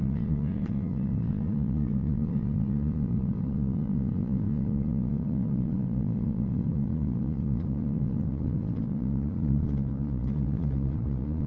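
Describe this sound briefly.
Car engine and road noise heard from inside the cabin while driving.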